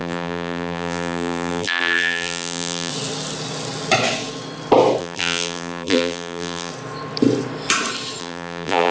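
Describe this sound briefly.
A slotted steel spoon stirring and mashing potato masala in a stainless steel kadai.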